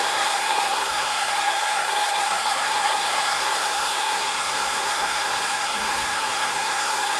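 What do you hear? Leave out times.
Hot-air blowers of a ZC-C2 BGA rework station running steadily while heating a motherboard chip to reflow temperature: a continuous rushing hiss with a steady whine at one pitch.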